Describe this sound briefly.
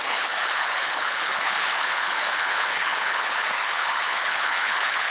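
Model train, a J-Class steam locomotive pulling freight cars and a caboose, running along floor track: a steady, even running noise of motor and wheels on the rails.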